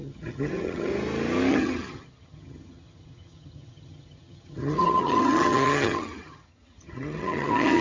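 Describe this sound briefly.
Dodge Charger Daytona 392's 6.4-litre HEMI V8 revved hard again and again in short rising-and-falling blips while spinning its rear tyres in a smoky burnout, with brief lulls between runs.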